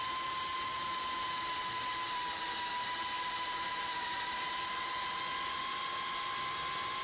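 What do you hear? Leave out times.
Motors and propellers of an iFlight Cinelog35 FPV cinewhoop drone in flight: a steady high whine that wavers slightly in pitch, over a constant hiss.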